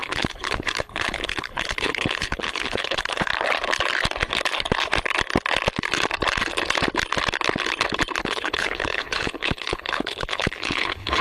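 Rapid, continuous knocking and rattling of a dog-mounted GoPro jostled as the dog runs, with rustling; the clatter stops abruptly shortly before the end.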